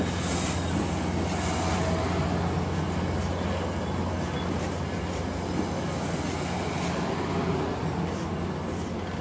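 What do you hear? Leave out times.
Commuter train's stainless-steel bilevel passenger cars rolling slowly past on a curve, wheels rumbling on the rails, with high-pitched metal squeals from the running gear as the train slows into the station.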